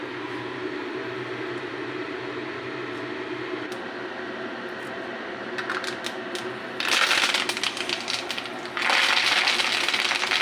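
Hot oil frying gently in a pan, then fresh curry leaves dropped into it about five and a half seconds in spit and crackle loudly, the sputter flaring in two bursts with a brief lull between.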